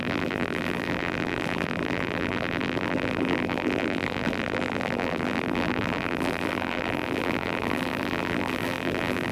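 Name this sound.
freight train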